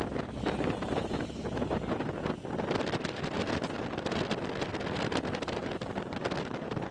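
Loud wind buffeting the microphone through the open side window of a moving vehicle, over road and engine noise; a low drone drops away about one and a half seconds in.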